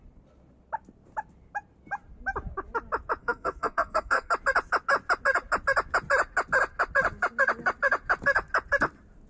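Female chukar partridge calling. A few spaced notes about a second in speed up into a fast, even run of repeated chuk notes, about six a second, which stops abruptly near the end.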